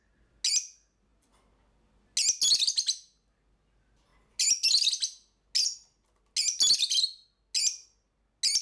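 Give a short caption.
Lovebirds chirping: sharp, shrill, high-pitched calls.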